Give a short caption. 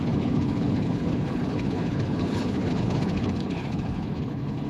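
Car engine and tyre road noise heard from inside the cabin while driving.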